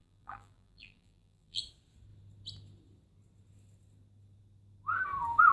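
Pet budgerigar giving a few short, soft chirps, then a louder wavering, warbling whistle near the end.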